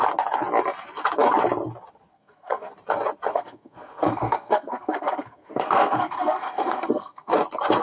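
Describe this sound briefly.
Latex modelling balloons squeaking and rubbing against one another as hands twist and weave them together, in irregular bursts with a few short pauses.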